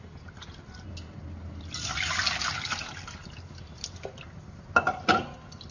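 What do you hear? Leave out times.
Tamarind water being squeezed by hand in a steel bowl, with faint drips and splashes.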